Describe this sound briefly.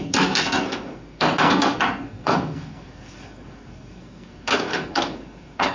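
Irregular clunks, clicks and scrapes of a metal mounting bracket and loose washers and nuts being handled and set in place on a plastic truck bed liner, in short bursts with brief pauses between.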